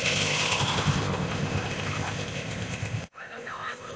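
Street noise with an engine running and voices. It cuts off abruptly a little after three seconds in, and a person's voice follows.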